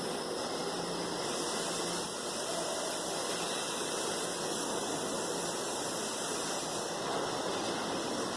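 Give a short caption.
Steady, even noise of a carcass-processing hall's equipment, with no distinct knocks or tones.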